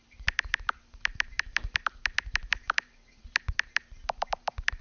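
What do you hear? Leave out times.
Thumbs tapping quickly on a smartphone touchscreen while typing, close to the microphone.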